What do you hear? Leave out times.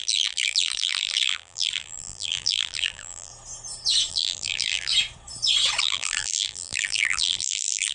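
Budgerigars warbling and chattering: a fast, nearly unbroken stream of high chirps and clicks with only brief pauses.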